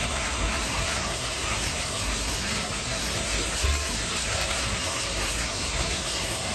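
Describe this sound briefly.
A commercial gas wok burner running steadily under butter sizzling in a carbon-steel wok.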